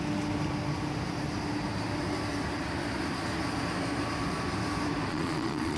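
Steady hum of an ED4M electric multiple unit standing at the platform, its onboard equipment running with a held low tone. A brief burst of noise comes near the end.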